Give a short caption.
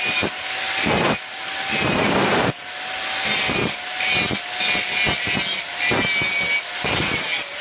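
Electric angle grinder grinding a steel knife blade.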